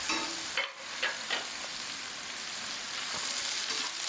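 Minced mutton sizzling in hot oil with fried onions on a tawa. A metal spatula scrapes and clicks against the pan a few times in the first second and a half.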